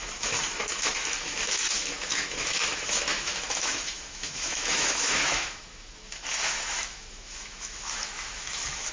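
Glossy paper advertising leaflets rustling and crinkling as a small child lifts, flaps and turns them, with the loudest crinkles about one and a half seconds in and just past the middle, and softer page-handling after that.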